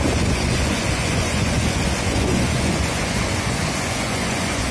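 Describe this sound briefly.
Small waterfall pouring between boulders into a pool: a steady, loud rush of falling water, swelling deeper a couple of times.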